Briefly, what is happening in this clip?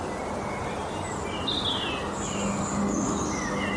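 Small birds chirping and twittering: many short high chirps.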